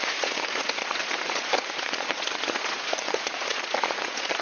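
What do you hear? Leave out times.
Steady rain pattering on a tent's fly sheet, heard from inside the tent as a dense, even hiss of countless small drop taps.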